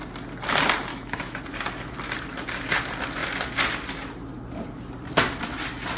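Food packaging crinkling and rustling in irregular bursts as it is handled and opened, with a sharp click a little before the end.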